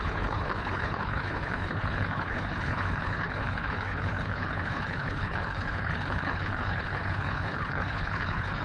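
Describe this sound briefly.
2004 Scania 580's 15.6-litre V8 diesel engine idling steadily.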